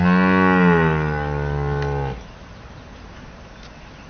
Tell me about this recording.
Near a farm, the cows are hungry. They call the farmer loudly !